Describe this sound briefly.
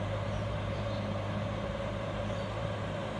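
Cheap 12 V 5 kW diesel air heater running steadily through its shutdown cycle: a constant fan hum with a steady whine, as the blower keeps turning while the heater shuts down.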